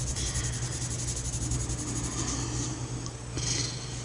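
Colored pencil scratching on paper in rapid, repeated shading strokes, over a steady low hum.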